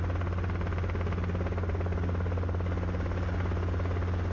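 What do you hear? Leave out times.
Steady low drone of a Robinson R22 helicopter's engine and rotors heard inside the cabin, unbroken while the helicopter slows on its approach to land.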